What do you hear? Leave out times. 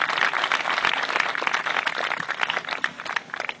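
A crowd of people clapping and cheering.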